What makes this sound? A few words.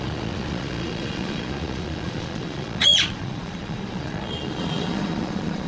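parakeet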